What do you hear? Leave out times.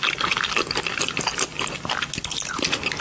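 Close-miked eating of raw salmon sashimi dipped in sauce.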